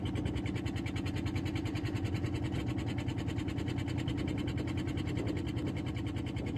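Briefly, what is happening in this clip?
Engine on a fishing boat running steadily at an even speed, with faint voices now and then.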